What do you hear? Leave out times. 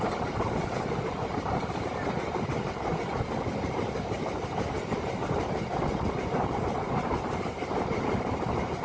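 Passenger train running at speed: the steady rumble and rattle of steel wheels on the rails, with occasional clatter over the track.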